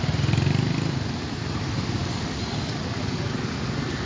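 Small motorcycle and scooter engines running as they ride past on a street. The nearest one is loudest in the first second, then the sound settles into a steady traffic drone.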